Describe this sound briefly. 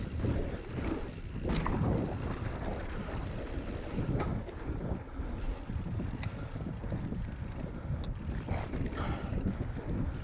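Mountain bike descending a dirt and gravel trail: wind buffeting the handlebar-mounted microphone over the rolling rumble of tyres on loose ground, with frequent knocks and rattles from the bike as it goes over bumps.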